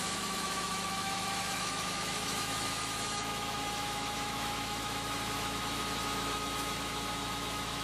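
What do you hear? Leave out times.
Wheat thresher running steadily as sheaves are fed into it, driven through its drive shaft by a FIAT 640 diesel tractor: an even drone with a steady high whine over it.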